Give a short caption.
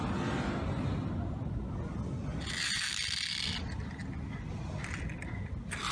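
Small die-cast toy cars rolling across a rough stone slab, their wheels grinding and rattling on the stone in two stretches.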